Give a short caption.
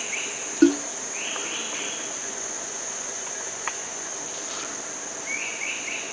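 Forest insects keep up a steady high drone.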